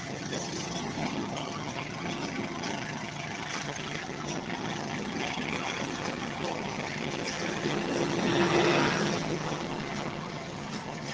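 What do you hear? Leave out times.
Diesel-electric locomotive passing close by.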